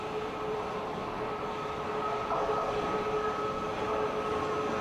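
Stockholm metro (tunnelbana) train running, a steady electric whine over a rumble, growing a little louder about halfway through.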